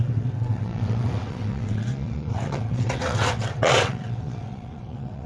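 A few scrapes and rubs with one sharp knock about three and a half seconds in, over a steady low hum.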